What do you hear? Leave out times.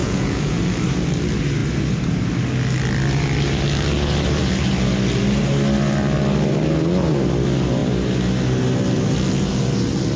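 Tuned 116cc underbone (bebek) drag bike engine running at a fast idle during setting.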